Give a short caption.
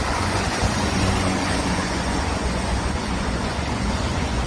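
Street traffic noise.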